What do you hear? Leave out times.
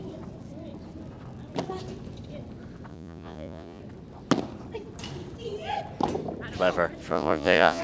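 Padel rally.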